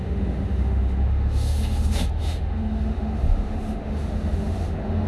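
Steady low rumble of an idling truck engine, heard from inside the cab, with a few short rustles of a paper tissue about one to two seconds in.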